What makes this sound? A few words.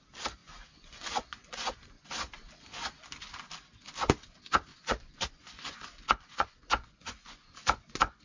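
knocking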